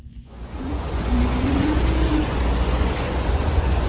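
Outdoor street ambience: a steady rushing noise with a deep rumble, coming in about half a second in, with a faint rising tone midway.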